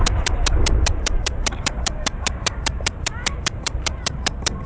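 Aerial firework shell fired from its mortar: one deep boom about a third of half a second in, with a rumble fading over the next second or so. Under it, a steady clicking at about five a second.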